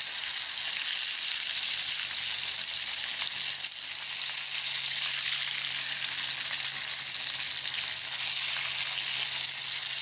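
Steelhead trout pieces frying in hot oil in a camp skillet, a steady, even sizzle.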